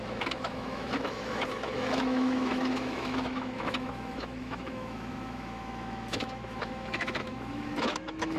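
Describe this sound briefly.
Backhoe loader's diesel engine running under load, heard from inside the cab, with frequent sharp clanks and knocks as the backhoe arm and bucket dig.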